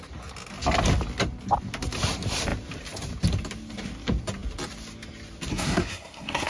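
Canvas rustling and metal support bars clunking as the bunk end of a pop-up tent trailer is set up by hand, with irregular knocks, the sharpest about six seconds in.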